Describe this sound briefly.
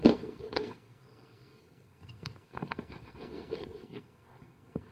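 A knife sawing through a loaf of baked semolina bread.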